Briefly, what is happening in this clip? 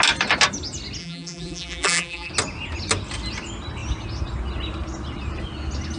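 A few light metallic clicks and taps as a carburetor is set onto the intake manifold and a bolt worked through its base by hand.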